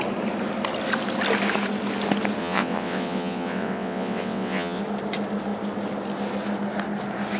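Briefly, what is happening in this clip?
Jacket fabric rustling against a body-worn camera, with scattered light clicks, over a steady low hum.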